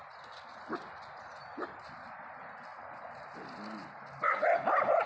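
Dogs play-fighting, Peruvian Inca Orchid dogs among them: two short yelps about one and two seconds in, then from about four and a half seconds a rapid run of loud barks and growls, over a steady hiss.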